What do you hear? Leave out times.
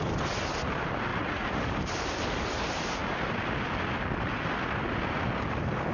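Wind buffeting a camera's microphone while skiing downhill, a steady loud rumble.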